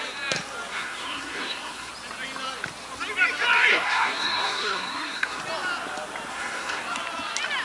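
Voices of football players and spectators calling out across the pitch, with a louder burst of shouting about three and a half seconds in and a couple of short sharp knocks.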